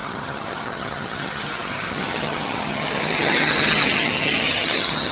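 Steady outdoor hiss of road traffic, with the tyre hiss of a passing car swelling to its loudest about three and a half seconds in.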